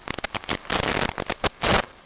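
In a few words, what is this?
radio static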